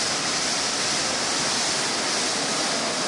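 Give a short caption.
Tunnel car wash machine spraying water, a loud, steady hiss of rushing water that does not let up.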